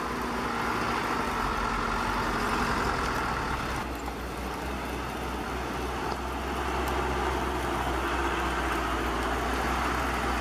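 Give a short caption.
Radio-controlled tracked dump trucks running.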